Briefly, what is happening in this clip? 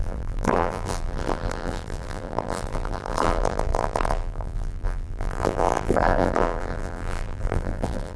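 CushCore foam tire insert being stretched by hand onto a mountain bike rim: foam rubbing and creaking against the rim, with a few brief louder creaks.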